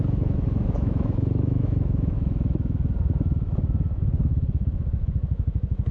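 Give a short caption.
Small motorcycle engine running under way.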